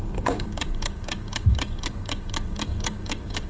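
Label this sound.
chess clock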